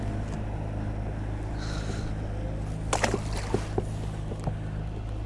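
Electric trolling motor on a kayak humming steadily. About three seconds in there is a short splash as the caught bass is dropped back into the water.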